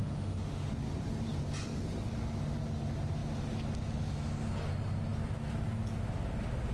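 Steady low drone of a car ferry's diesel engines under way, heard on board near the stern, with the rushing hiss of the wake and wind.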